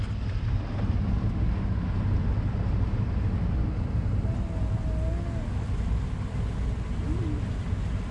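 Motorboat engine running steadily, a low rumble mixed with wind buffeting the microphone.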